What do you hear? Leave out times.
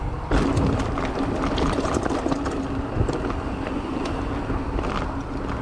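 Mountain bike descending a rocky dirt trail: tyres rolling and crunching over dirt and stones under a constant rush of noise, with frequent sharp knocks and rattles as the bike hits rocks and roots.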